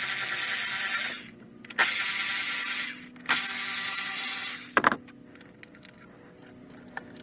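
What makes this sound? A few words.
power tool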